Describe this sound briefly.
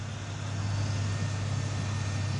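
Bucket truck's engine running with the hydraulic system working the aerial boom as it moves, a steady mechanical drone.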